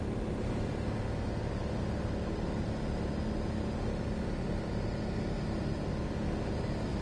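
Cessna 182's single piston engine and propeller droning steadily, heard inside the cabin.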